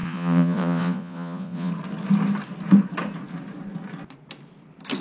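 Coolant pouring and splashing out of a disconnected heat exchanger hose as the system drains, followed by a couple of sharp knocks near the end.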